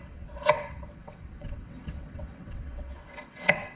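Kitchen knife cutting small carrots in half on a cutting board: two sharp knocks of the blade striking the board, about three seconds apart, with lighter ticks between.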